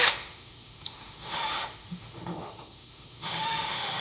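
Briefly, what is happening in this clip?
Milwaukee M12 Fuel 12-volt impact driver running on its lowest speed range, driving screws into wood.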